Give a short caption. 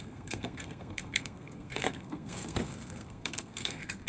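Small hard craft pieces clicking and clattering irregularly as fingers sort and pick them off a plastic plate and press them into a plastic dish.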